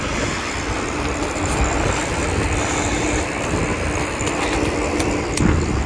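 Bicycle rolling along an asphalt street: a steady low rumble of tyre noise and wind on the microphone, with a faint broken hum. A sharp click comes near the end.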